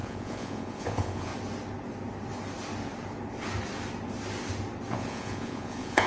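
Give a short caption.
Food being worked over a ceramic plate: soft scraping and light knocks.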